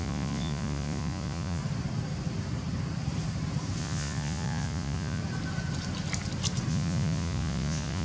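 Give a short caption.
Steady low motor rumble, with a few faint clicks scattered over it.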